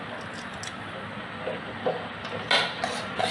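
Steel plate and spoon clinking a few times, sharp and brief, from about two and a half seconds in, as soaked basmati rice is tipped into a pot of boiling water. A steady bubbling hiss from the boiling water runs underneath.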